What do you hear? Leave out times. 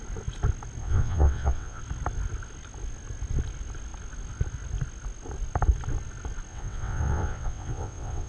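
Stand-up paddle strokes in calm water: the blade dipping, pulling and lifting out with small irregular splashes and drips, over a low rumble of wind on the microphone.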